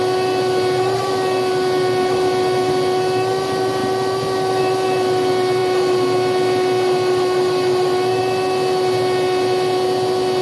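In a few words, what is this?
vacuum cleaner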